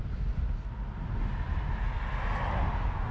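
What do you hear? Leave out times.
Wind buffeting the microphone of a camera on a moving bicycle, a steady low rumble throughout.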